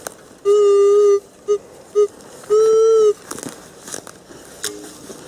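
Metal detector beeping on a metal target: one long steady tone about half a second in, two short beeps, then another long tone. A few faint clicks follow, and one sharp click near the end.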